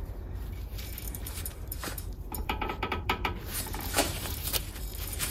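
Screwdriver levering a Mercedes B-Class W245 front brake caliper against its pad to push the piston back: irregular small metallic clicks, ticks and scrapes, getting busier in the second half.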